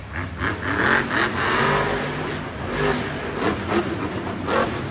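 Monster truck's supercharged V8 engine revving hard as the truck accelerates and launches off a dirt jump, its pitch rising and falling with the throttle.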